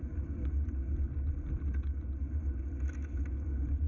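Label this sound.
wind noise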